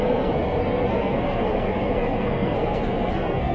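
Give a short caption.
Inside-the-carriage running noise of a JR West limited express electric train travelling through a tunnel: a steady rumble of wheels and track.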